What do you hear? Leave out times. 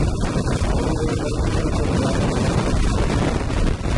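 Loud, continuous crackling static in the recording, with a man's talking faint beneath it.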